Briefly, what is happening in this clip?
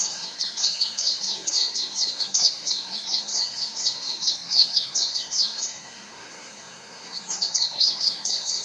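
Oriental white-eye (pleci) singing.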